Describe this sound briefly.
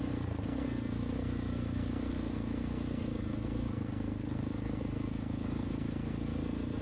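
Dirt bike engine running steadily under way.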